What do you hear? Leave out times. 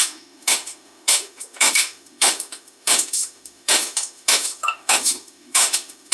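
Machete chopping into a wooden block, hewing its edge flat.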